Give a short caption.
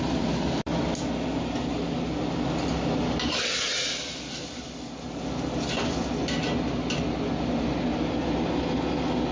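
Garlic and cumin seeds sizzling steadily in hot oil in a small frying pan, the tempering (chhownk) for dhal.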